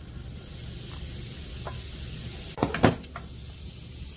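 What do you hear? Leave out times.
Beef sirloin steak in olive oil sizzling in a grill pan on a portable gas stove. A few sharp clicks come first.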